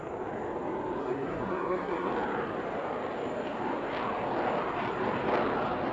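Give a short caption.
F-35A Lightning II jet engine growing steadily louder as the fighter closes in, with a swooshing tone that slides down in pitch.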